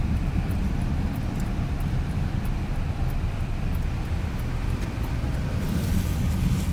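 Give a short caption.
Car cabin noise while driving: the engine and tyres give a steady low rumble, heard from inside the moving car.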